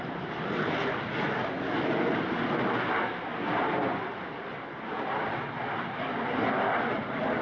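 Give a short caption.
HAL Tejas fighter jet's single GE F404 turbofan engine as the jet flies past in display manoeuvres.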